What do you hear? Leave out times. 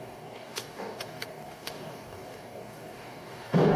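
Props being handled: a few faint clicks.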